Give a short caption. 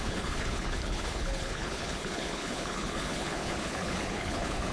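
Wind rushing over the microphone of a moving motorcycle, with the bike's engine and road noise underneath.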